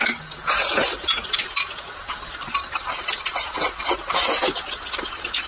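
Wooden chopsticks clicking and scraping against a glass rice bowl as rice is shoveled into the mouth: a run of irregular light taps, thickest in the second half, with chewing between them.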